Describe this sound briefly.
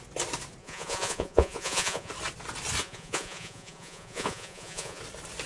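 Cellophane shrink-wrap crinkling and tearing, with cardboard knocks and clicks, as sealed Panini Prizm basketball hobby boxes are unwrapped and opened.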